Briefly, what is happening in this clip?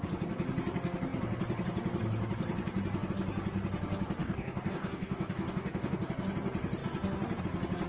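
Small fishing boat's engine running steadily as the boat moves along at trolling pace.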